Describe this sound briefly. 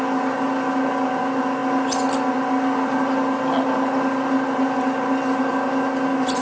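Arcobaleno AEX18 tabletop pasta extruder running steadily, its motor driving the auger that pushes dough out through the die as the die warms up. It is a steady hum with several steady tones, broken by a few sharp clicks.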